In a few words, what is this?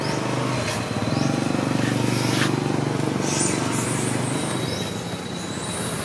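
engine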